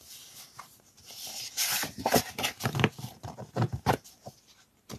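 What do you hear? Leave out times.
Sheets of thin printed background paper being shuffled and flipped through by hand: irregular paper rustling and sliding with quick sharp taps of the sheets.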